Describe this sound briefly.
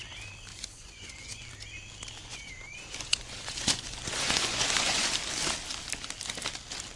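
Dry leaves and undergrowth rustling and crackling in several bursts.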